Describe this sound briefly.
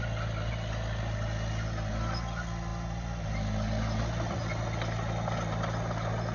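Heavy earthmoving machine's diesel engine running steadily under load.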